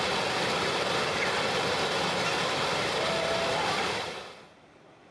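Swollen stream rushing out of concrete culverts and pouring over a small weir, a steady loud rush that fades out about four and a half seconds in.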